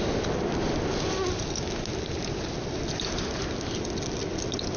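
Mosquitoes buzzing steadily close by, with a few sharp crackles and clicks from a small wood fire burning under a frying pan.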